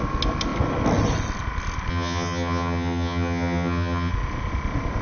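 A small Zebco Micro 33 reel being cranked while a hooked crappie is fought in. Faint clicks and two brief hissing zips sound over a steady low rumble.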